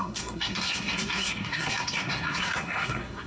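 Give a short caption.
Homemade apple cider vinegar poured from a glass jar through a mesh strainer, pattering and dripping into a bottle below.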